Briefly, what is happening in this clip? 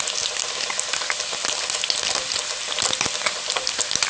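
Bacon frying in a pan: a steady sizzle of hot fat with frequent sharp crackles and pops.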